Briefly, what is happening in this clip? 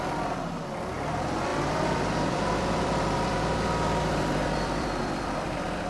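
TYM 2515H compact tractor's diesel engine running at working speed while the tractor digs at trees. Its pitch sags and recovers several times as load comes on and off.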